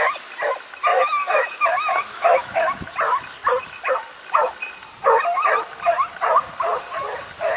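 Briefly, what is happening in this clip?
Hunting hounds barking and baying on the chase after a rabbit.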